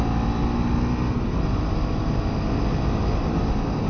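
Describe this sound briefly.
KTM Duke 390 single-cylinder engine pulling hard at high speed, its pitch climbing slowly as the bike accelerates, under heavy wind rush.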